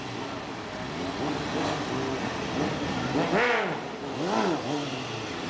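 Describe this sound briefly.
Sport motorcycle engines revving hard and repeatedly, their pitch climbing and falling with the throttle as the bikes are held up on wheelies. More than one bike runs at once, their engine notes overlapping.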